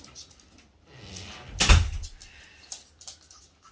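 Light taps and scuffles of chihuahua puppies playing on a laminate floor, with one sharp, loud thump about two seconds in.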